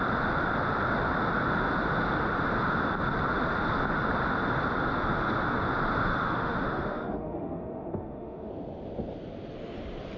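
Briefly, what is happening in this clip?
Rushing whitewater of a river rapid heard close up from a kayak among the waves: a loud, steady rush of water with wind on the microphone.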